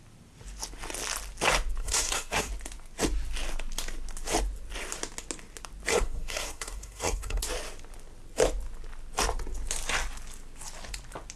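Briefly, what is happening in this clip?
Thick glitter slime, mixed with eyeshadow, being stretched, folded and pressed by hand, giving irregular sharp crackles and clicking pops.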